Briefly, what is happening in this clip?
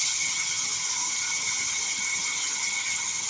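Tomato paste and spices frying in hot oil in an aluminium pot.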